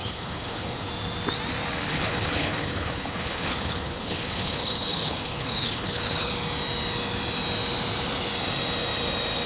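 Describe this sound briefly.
E-sky Honey Bee King electric RC helicopter spooling up.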